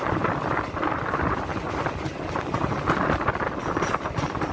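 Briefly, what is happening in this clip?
Indian Railways DEMU (diesel-electric multiple unit) passenger train running along the line, heard from an open coach window: a steady rumble with continual clicking clatter of the wheels on the rails.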